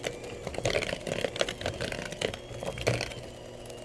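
Electric hand mixer running on its lowest setting, its beaters creaming softened butter and sugar in a plastic bowl. Irregular clicks and scraping come through over a faint steady motor hum.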